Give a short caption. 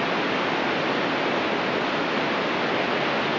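Ocean surf washing on a beach: a steady, even rush of water with no single wave standing out.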